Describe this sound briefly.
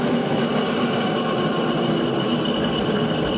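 Electric motor of a Razor ride-on vehicle whining, its pitch rising as it speeds up from a start.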